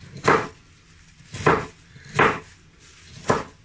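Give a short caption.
Kitchen knife chopping through cauliflower, its blade striking the counter.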